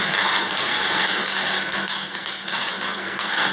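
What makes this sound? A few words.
arc welder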